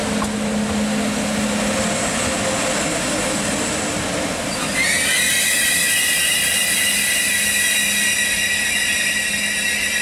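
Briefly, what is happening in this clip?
ÖBB Taurus (Siemens ES64U2) electric locomotive approaching, its running noise and a low electrical hum growing louder.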